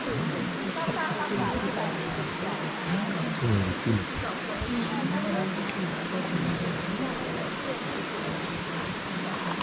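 Rainforest insects' chorus: a steady, unbroken high-pitched drone.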